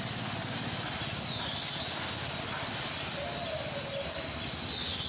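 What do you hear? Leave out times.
Steady outdoor background noise.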